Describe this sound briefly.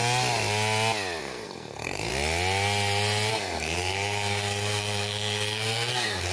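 Stihl 070 chainsaw's large two-stroke engine running hard as it rips a pine log lengthwise along the grain.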